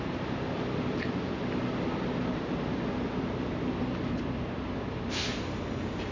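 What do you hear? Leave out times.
Steady drone of an idling truck engine.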